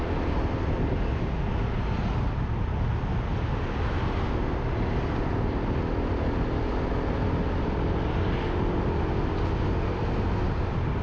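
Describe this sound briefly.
Motorbike engine running under way, its pitch drifting up and down with speed, over steady heavy wind noise on the microphone.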